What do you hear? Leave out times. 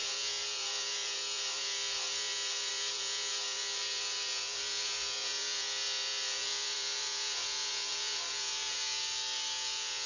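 Electric dog-grooming clippers running with a steady hum as they shave through a heavily matted coat.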